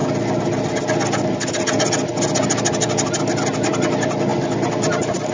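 A steady motor drone. From about one and a half seconds in, a fast, rapid scratching noise comes and goes over it.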